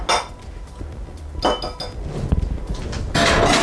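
Metal wire whisk clinking and rattling against a glass mixing bowl of aioli as the bowl is handled: a couple of short ringing clinks, then a longer clatter near the end.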